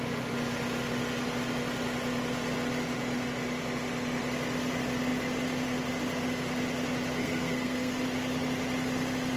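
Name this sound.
tractor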